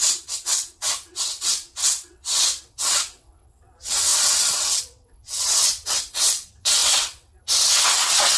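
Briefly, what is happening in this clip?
Compressed-air blow gun fired in many short, sharp hissing blasts.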